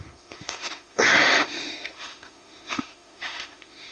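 A short rush of breath close to the microphone about a second in, with a couple of faint clicks.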